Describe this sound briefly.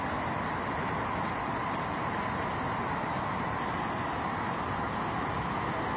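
Muddy floodwater rushing in a steady, loud torrent, pouring over a drop and churning past.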